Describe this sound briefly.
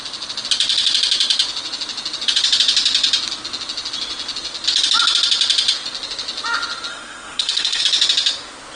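Male bull-headed shrike giving harsh, rapid chattering calls.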